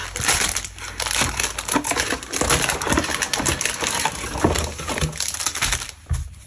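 Foil wrappers of Magic: The Gathering set booster packs crinkling and rustling in irregular bursts as the packs are pulled out of their cardboard booster box, with a couple of sharper taps near the end.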